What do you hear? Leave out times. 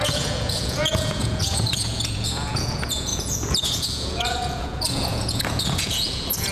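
Live sound of an indoor basketball game: a basketball bouncing on a hardwood gym floor, mixed with players' shouting voices in an echoing hall.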